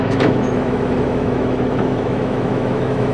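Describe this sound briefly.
Rotator wrecker's diesel truck engine running steadily.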